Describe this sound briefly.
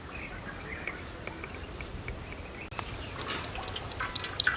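Cooking oil poured from a plastic jug into a wok.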